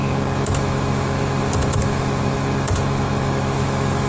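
Computer keyboard keystrokes: about four scattered key presses over a steady low hum.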